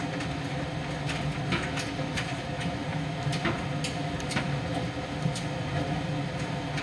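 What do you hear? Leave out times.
Miele PT 5136 tumble dryer running mid-cycle: a steady hum from the motor and turning drum.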